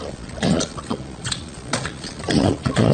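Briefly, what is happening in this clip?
French bulldog licking and chewing a pink ice pop.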